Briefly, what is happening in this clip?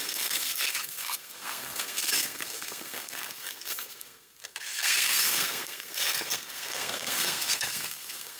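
Heavy snow being scraped and pushed off a canvas tent roof with a long-handled tool: irregular crunching, swishing strokes.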